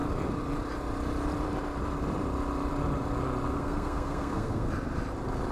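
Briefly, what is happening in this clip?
A Kawasaki KLR 650's single-cylinder engine, fitted with a Lexx slip-on exhaust, running steadily under way, over a heavy low rumble of wind on the microphone.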